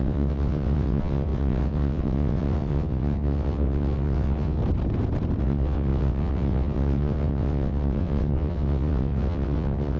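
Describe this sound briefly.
Steady wind noise buffeting the microphone of a moving motorcycle, with the Kawasaki VN1600 Mean Streak's V-twin engine running underneath at cruising speed.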